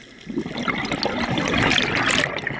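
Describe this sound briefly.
Scuba diver breathing through a regulator underwater.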